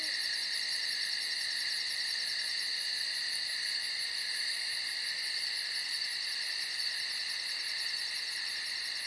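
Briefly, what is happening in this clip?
Steady chorus of night insects.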